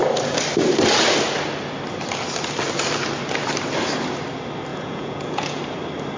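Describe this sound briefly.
A cardboard shipping box being handled and unpacked.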